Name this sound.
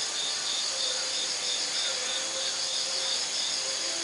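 insect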